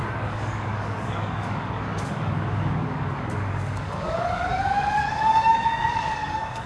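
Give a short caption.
Steady low hum and background noise.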